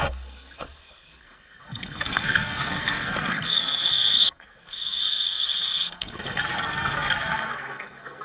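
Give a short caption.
A scuba diver's regulator breathing underwater.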